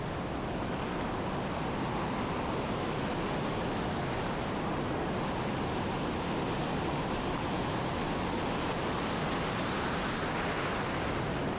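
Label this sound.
ocean waves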